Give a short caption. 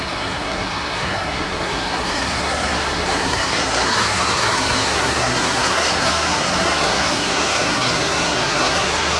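Liebherr all-terrain mobile crane's diesel engine running with a steady low rumble as the heavy multi-axle carrier drives slowly along the road.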